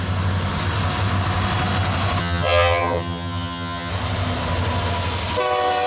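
Diesel-hauled freight train passing close by with engine rumble and wheel noise. The lead locomotive's horn sounds about two and a half seconds in, its pitch dropping as it goes by, then sounds again in a long blast near the end.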